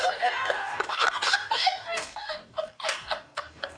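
Two men laughing hard: quick repeated bursts of laughter at first, then breathier gasping laughs that fade towards the end.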